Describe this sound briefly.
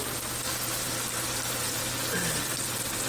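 Pieces of blackfin tuna sizzling steadily in hot melted butter in a skillet, over a steady low hum. Tongs click against the pan a few times.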